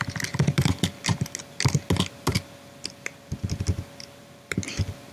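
Typing on a computer keyboard: a quick run of keystrokes for the first two and a half seconds or so, then scattered single key presses.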